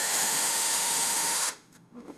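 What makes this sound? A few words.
drill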